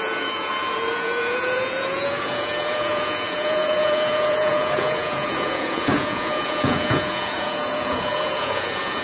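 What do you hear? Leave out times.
Cordless, battery-powered stick vacuum cleaner running with its motorized floor brush on a tiled floor: a steady whine over a hiss.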